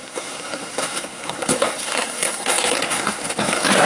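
Duct tape being peeled and torn off a cardboard box, an irregular crackling and ripping with cardboard rustling. The tearing comes thicker and louder in the last second or so.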